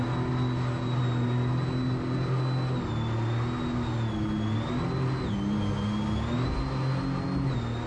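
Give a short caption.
Supercharged mini jet boat's engine running hard through river rapids, its pitch rising and falling as the throttle is worked, with a high whine that follows the engine speed and rushing water underneath.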